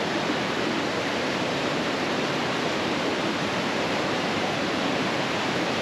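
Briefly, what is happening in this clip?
Flume Brook rushing steadily over rocks and small cascades.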